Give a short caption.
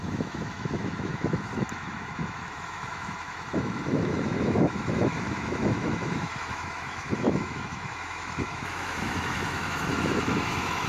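Massey Ferguson 385 tractor's four-cylinder diesel engine labouring under load in third low gear, pulling an 11-tine cultivator through hard ground.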